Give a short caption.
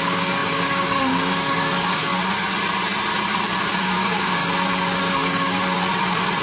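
Oster Pro 1200 blender running continuously, blending strawberries and liquid in its glass jar into a smoothie. Its motor hum dips in pitch and recovers several times.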